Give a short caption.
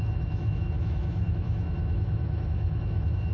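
EMD SD40-2 locomotive's 16-cylinder two-stroke diesel running with a steady, deep drone, heard from inside the cab with the train under way. A faint, thin, steady whine sits over the drone.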